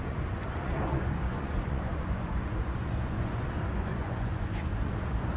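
Steady low rumble of car-show background noise, engines and crowd, with faint voices and a few small ticks.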